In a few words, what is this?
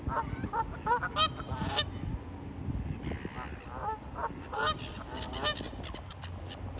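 goose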